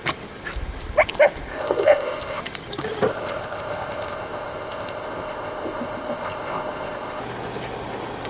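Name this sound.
dog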